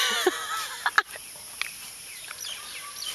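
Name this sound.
woman's voice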